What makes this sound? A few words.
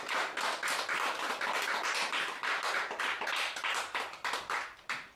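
clapping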